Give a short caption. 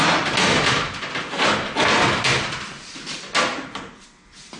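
Sheet-metal race-car body panels knocking and rattling as they are handled and fitted by hand.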